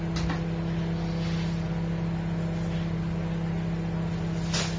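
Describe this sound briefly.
A steady low hum.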